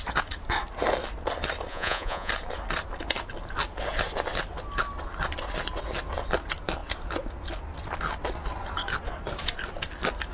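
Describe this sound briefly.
Close-up mouth sounds of eating Guizhou rice noodles in soup.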